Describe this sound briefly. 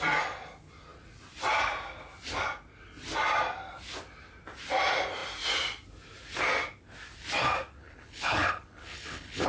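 A man breathing deeply and audibly, in and out through the mouth, during a bioenergetics body exercise.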